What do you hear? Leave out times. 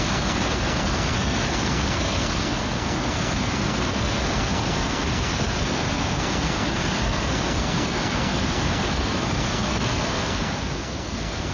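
Steady rushing of Bridal Veil Falls at Niagara, heard close at its foot, falling water crashing onto the rocks.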